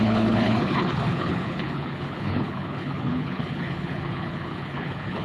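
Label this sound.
backhoe loader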